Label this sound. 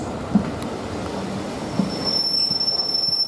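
train coaches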